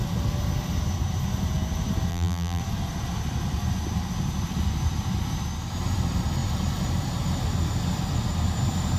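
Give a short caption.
Bell CH-146 Griffon helicopter starting up on the ground.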